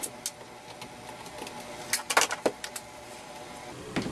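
A few light clicks and taps of a small steel screwdriver and tiny screws being set down on a cutting mat while the red plastic housing of a cordless impact driver is handled, over a faint steady hum. Two single clicks come near the start, and a quick cluster of taps a little past the middle.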